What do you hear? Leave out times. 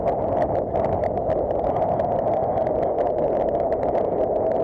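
Strong wind buffeting the microphone: a loud, steady rush of wind noise with frequent crackles.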